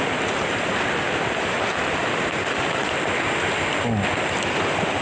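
Steady rushing of river water, with faint splashes from cucumbers being swished and rinsed in the shallows. A short, low vocal sound that falls in pitch comes about four seconds in.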